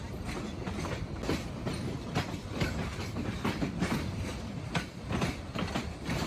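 Parabat Express passenger train running, its wheels clattering over the rail joints in a quick, uneven series of clicks over a steady rumble.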